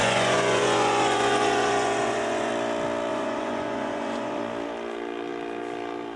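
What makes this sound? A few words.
model airplane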